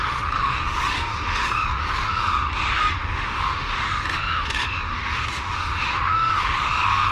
Sho, Izumi, Kagoshima Prefecture, Japan - Crane soundscape ...
Arasaki Crane Centre ... Izumi ... calls and flight calls from white naped cranes and hooded cranes ... cold windy sunny ... background noise ... Telinga ProDAT 5 to Sony Minidisk ... wheezing whistles from young birds ...